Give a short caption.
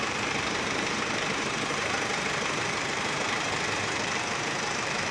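Mercedes-Benz Sprinter van's engine idling steadily, heard up close.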